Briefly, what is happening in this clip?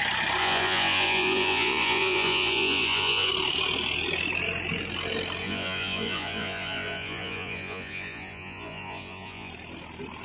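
Diesel engine of a Mahindra Arjun tractor running steadily.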